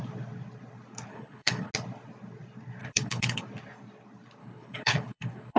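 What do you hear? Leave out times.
Snow crab legs being cracked and their shells picked apart by hand: irregular sharp clicks and snaps, some in quick clusters of two or three.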